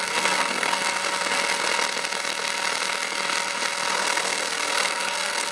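TIG welding arc on thin aluminium plate, burning steadily as a tack weld is made at the plate's edge: a steady hiss with a faint hum under it.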